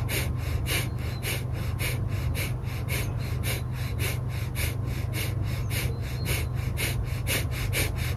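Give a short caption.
Breath of fire.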